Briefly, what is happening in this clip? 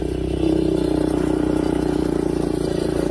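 Small ATV engine running close up under throttle, its note holding fairly steady with small rises and falls.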